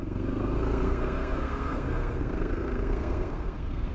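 Kawasaki KLR 650's fuel-injected single-cylinder engine running at road speed, with wind rushing over the microphone. The engine note fades under the wind about three and a half seconds in, and two short clicks sound early on.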